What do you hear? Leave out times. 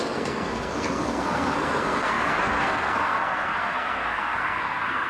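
Diesel shunting locomotive running past with no wagons: its wheels click over rail joints and switches.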